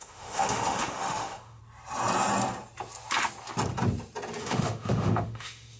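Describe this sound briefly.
Long wooden boards being lifted and shifted on a lumber rack: irregular knocks, clatters and scrapes of wood on wood.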